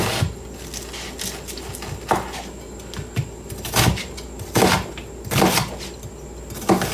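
Chef's knife rough-chopping an onion on a plastic cutting mat: separate, unhurried knife strikes about a second apart, spaced unevenly.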